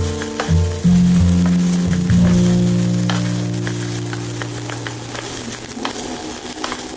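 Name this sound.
frying rice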